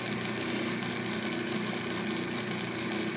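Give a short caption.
Atlas metal lathe running with its four-jaw chuck spinning, a steady motor and gear hum.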